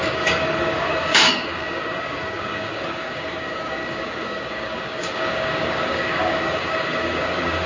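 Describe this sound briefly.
Hand tools on a galvanized steel tube frame: a single sharp metal knock.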